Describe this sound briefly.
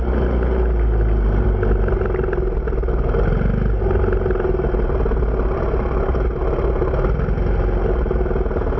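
Dirt bike engine running steadily under way, picked up close by a camera mounted on the bike, with a constant low rumble underneath.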